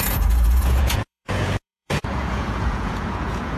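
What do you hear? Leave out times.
Street ambience with steady road traffic noise.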